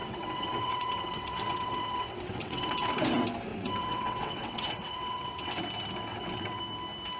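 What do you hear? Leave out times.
Small electric motors of a homemade RC snow blower whining steadily with a gear whir as it drives itself across asphalt, with scattered clicks and rattles.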